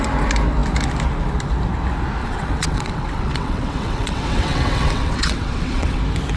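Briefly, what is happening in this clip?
Steady low rumble inside a parked car, with a scattering of short, light clicks and taps.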